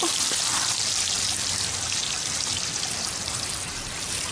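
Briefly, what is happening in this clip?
Park fountain's water jets splashing.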